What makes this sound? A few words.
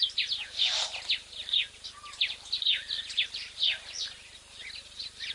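birds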